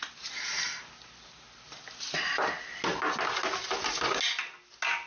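Metal tool clinking and clicking on the fittings under a toilet tank as a nut is worked loose. After a quieter stretch, a quick run of sharp clicks comes about halfway through.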